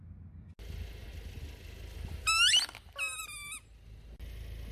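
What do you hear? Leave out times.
A Volkswagen car's engine running slowly with a low rumble from its tyres on concrete.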